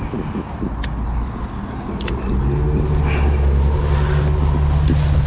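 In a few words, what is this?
engine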